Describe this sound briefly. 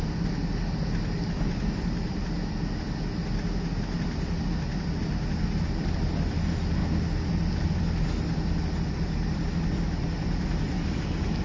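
Car interior driving noise: a steady low rumble of engine and tyres, heard from inside the cabin, with a low hum that swells a little now and then.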